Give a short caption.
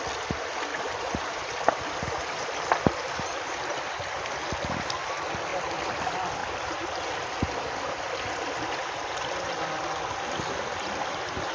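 Shallow stream of water flowing over stones: a steady, even rush of water, with a few brief clicks now and then.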